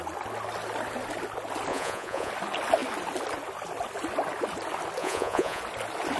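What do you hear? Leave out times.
Small river's current flowing and burbling steadily.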